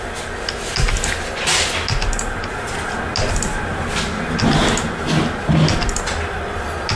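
Computer mouse clicking: a scattering of faint clicks, with two louder knocks about one and a half and five and a half seconds in.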